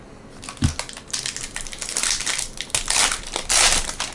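Foil wrapper of a trading-card pack being torn open by hand, crinkling and crackling for about three seconds and loudest near the end. A soft thump comes about a second in.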